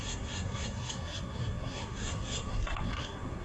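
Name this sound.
barn swallow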